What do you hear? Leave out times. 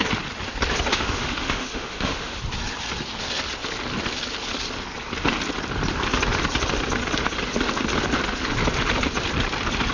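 Mountain bike riding fast down a rough, rocky dirt trail: a steady rush of wind on the microphone and rumble of tyres on dirt, broken by frequent knocks and rattles as the bike hits rocks and roots.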